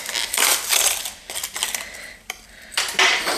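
A fishing lure's rigid plastic blister pack being pried open and crinkled, in several crackling bursts with a single sharp click about two and a half seconds in.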